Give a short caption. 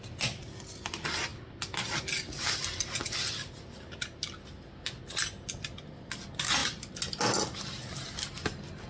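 A cardboard mailer being cut open with a utility knife and handled: irregular clicks, scrapes and cardboard rustling.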